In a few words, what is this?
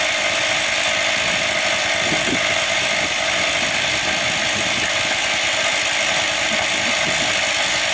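air compressor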